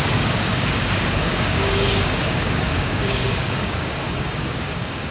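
Steady hiss of rain and wet traffic over a low vehicle rumble on a rain-soaked street, easing down over the last couple of seconds.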